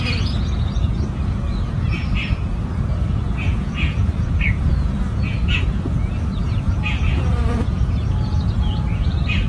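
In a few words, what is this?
birds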